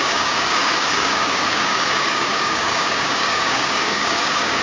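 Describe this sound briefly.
Homemade JU-01 gas turbine engine running with its high whine and a steady rush of air.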